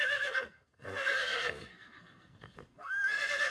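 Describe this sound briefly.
Horses whinnying.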